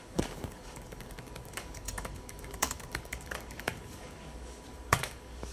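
Typing on a laptop keyboard: an irregular run of key clicks, with one louder key strike about five seconds in.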